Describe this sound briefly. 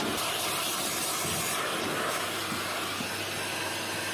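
Vacuum cleaner running, air rushing through the hose and crevice nozzle as it sucks over cloth car-seat upholstery.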